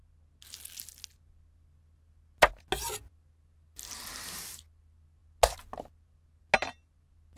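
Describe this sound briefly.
Cleaver cutting on a wooden cutting board: sharp chopping knocks, some in quick pairs, with two short scraping swishes between them.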